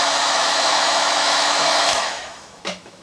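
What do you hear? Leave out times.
Hot air gun blowing steadily while shrinking heat-shrink tubing over a soldered wire joint.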